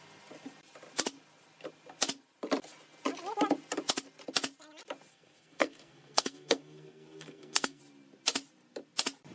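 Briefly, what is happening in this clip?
Pneumatic nail gun driving brads into thin wooden strips: sharp snaps at irregular intervals.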